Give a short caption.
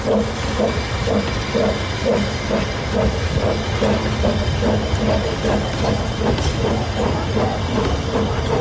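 Double Fairlie narrow-gauge steam locomotive 'Merddin Emrys' pulling away.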